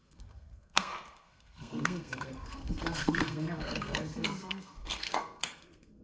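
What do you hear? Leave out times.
Footsteps crunching and clinking over broken ceramic floor tiles and debris, with sharp knocks.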